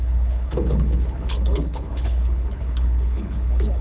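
A steady, loud deep rumble, with a few light clicks and faint voices over it.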